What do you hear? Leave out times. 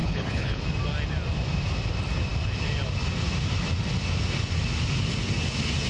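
Boeing C-17 Globemaster III's four turbofan engines at takeoff thrust during a short-field takeoff roll.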